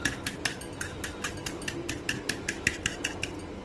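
Plastic cup repeatedly patting and pressing dry shredded kunafa dough into a non-stick frying pan, making rapid light crisp taps, several a second.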